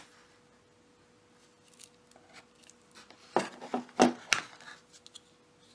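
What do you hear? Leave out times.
Unboxing handling noise: plastic packaging crinkling and tearing in irregular bursts, with small clicks and taps of accessories being picked up and set down.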